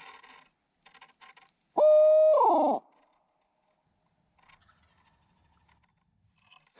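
A single loud owl hoot blown on an owl locator call, about two seconds in. It is held on one pitch for most of a second, then drops at the end. It is used to make a roosted wild turkey shock-gobble.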